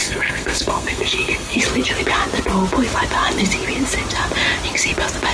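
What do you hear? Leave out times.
A young woman whispering faintly.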